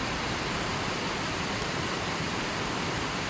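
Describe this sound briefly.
Shallow river rushing over rocks: a steady, even rush of water.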